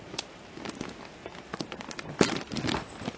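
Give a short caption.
Plastic dog-treat pouch crinkling and crackling as it is handled, with irregular sharp clicks.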